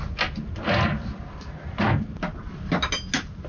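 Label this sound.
knock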